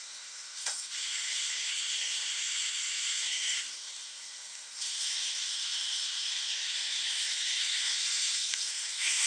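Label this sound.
robot arm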